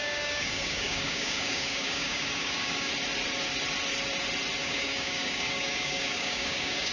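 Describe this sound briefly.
Holztek CNC nesting router at work on boards: the spindle runs with a steady whine of several tones over the hiss of the cutting.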